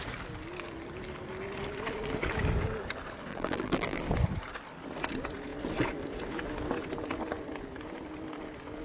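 Electric bike motor whining as the bike rides a dirt trail, its pitch rising as it speeds up, then fading and coming back steadier. Tyres crackle and rattle over the dirt, with a couple of low thumps from bumps.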